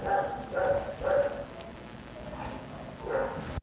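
A dog barking faintly in short, high yips, about five times, with a gap in the middle.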